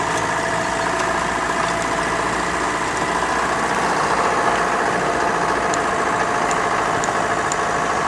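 Land Rover engine running steadily while driving slowly, heard from inside the cab.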